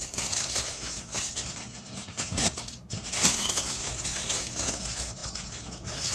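Aluminium foil crinkling and crackling in irregular bursts as it is folded and pressed around a burger.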